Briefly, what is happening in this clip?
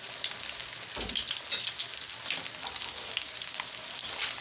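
Panko-breaded aji (horse mackerel) fillet frying in hot oil in a pan: a steady sizzle full of sharp crackles and pops.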